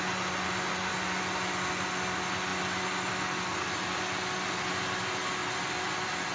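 Nutri Ninja personal blender running at full speed as its cup is held pressed down, blending a green juice: a loud, steady whir over a constant motor hum, which winds down near the end when it is released.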